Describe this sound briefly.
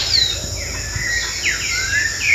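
Insects buzzing in a steady high drone over many birds chirping.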